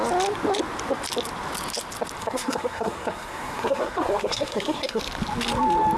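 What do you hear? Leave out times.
Flock of chickens clucking close by, in several short bouts of calls with many sharp ticks in between.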